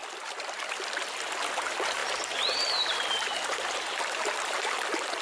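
Running water like a stream, with a rustling, ticking wash, and a single bird call about two and a half seconds in: a quick upward sweep, then a long falling whistle. It fades out near the end.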